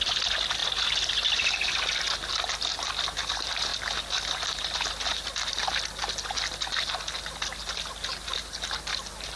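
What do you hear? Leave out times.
A dense chorus of animal calls.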